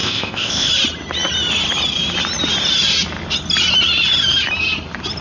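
Goat bleating loudly in long, wavering calls, about three in a row.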